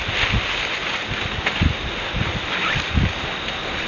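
Handling noise as braided cord is pulled through loops on a rolled wool blanket: soft rustling with irregular low bumps, over dry leaf litter.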